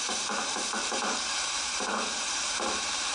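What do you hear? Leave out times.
Freshly added raw sliced onions sizzling in hot oil in a kadai as they are stirred, with a steady frying hiss.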